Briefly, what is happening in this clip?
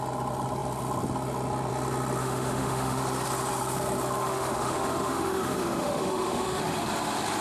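Diesel engines of farm tractors and a JCB 3DX backhoe loader running steadily at low revs. The engine note changes abruptly a few times.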